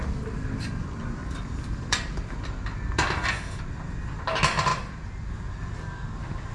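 About half a dozen irregularly spaced knocks and clicks over a steady low rumble, the longest two clattering for a fraction of a second about three and four seconds in.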